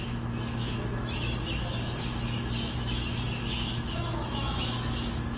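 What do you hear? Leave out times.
A flock of budgerigars chattering and chirping continuously, over a steady low hum.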